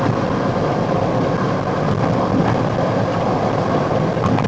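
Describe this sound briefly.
Car cabin noise while driving at speed: steady engine and tyre-on-road noise heard from inside the car.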